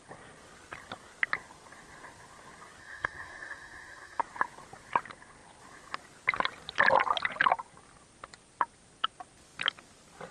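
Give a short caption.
Water sloshing and bubbling around a submerged camera during snorkeling, with scattered small clicks and knocks. It is muffled, and comes in three louder bursts.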